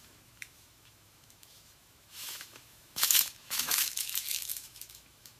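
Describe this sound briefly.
Small plastic bags of diamond painting drills crinkling as they are handled, in several short bursts with quiet between.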